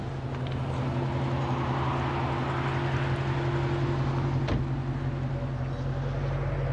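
A car door shuts with a single sharp knock about four seconds in. Under it runs a steady low engine hum, with a rising and fading hiss in the first half.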